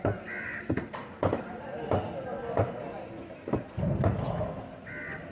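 A knife chopping through a large fish into a wooden chopping block, about seven sharp strikes spaced half a second to a second apart.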